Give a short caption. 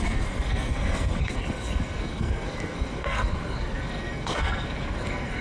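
Outdoor rural ambience: birds chirping over a faint steady high tone, with scattered clicks and knocks from firewood and a pan being handled over an open wood fire.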